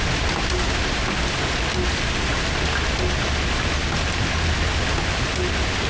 Berlin Bürknerstr., backyard window - spring rain
nice spring rain in the backyard, drops on the garbage bins
(Sony PCM D50)
Berlin, Germany